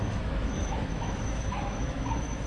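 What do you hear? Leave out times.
Steady low rumble of wind and handling noise on a hand-held camera's microphone, carried along at a walk.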